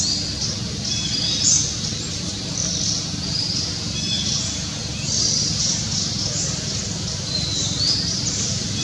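Birds chirping in the trees, short high calls repeating every half second to second, over a steady low hum.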